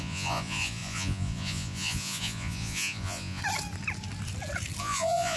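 Rhesus macaques giving short squeaky calls that rise and fall in pitch, several scattered through, the loudest pair near the end, over scattered crunching of food as the troop eats.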